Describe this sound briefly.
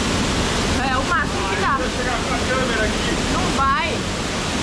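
A small waterfall pouring into a rock pool, with the water churning in the pool. It is heard up close at water level as a loud, steady rush.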